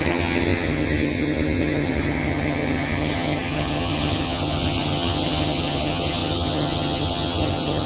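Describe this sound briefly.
Long freight train of loaded open wagons and a two-section electric locomotive passing close by: a steady rumble of wheels on rail.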